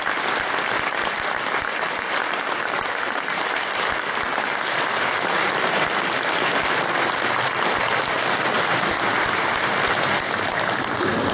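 Audience applauding, many hands clapping steadily; it thins out slightly near the end.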